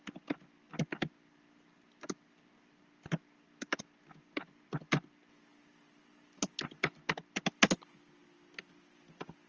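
Typing on a computer keyboard: quick runs of keystrokes with short pauses between them, over a faint steady hum.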